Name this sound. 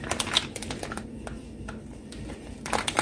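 plastic packaging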